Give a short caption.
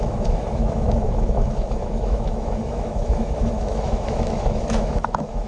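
Wind buffeting a bike-mounted action camera's microphone over the steady rumble of bicycle tyres rolling fast on a gravel road.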